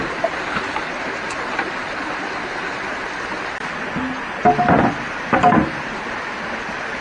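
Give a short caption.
A few short knocks and clatters in small clusters.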